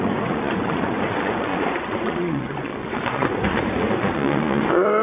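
Swimming-pool water splashing as people topple into it from a shoulder stunt, over a steady rushing hiss.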